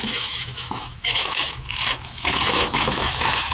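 Paper strips rustling and crinkling in several short spells as they are handled and folded and taped together.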